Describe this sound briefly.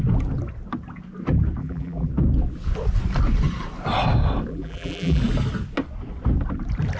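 Open-air ambience on a small boat: uneven wind rumble on the microphone and water lapping at the hull, with a couple of sharp clicks.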